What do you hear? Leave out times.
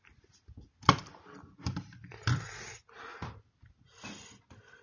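Irregular close handling noises of crafting at a desk: rustling, scraping and small knocks.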